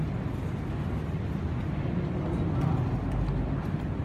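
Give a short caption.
Steady low rumble of airport terminal background noise.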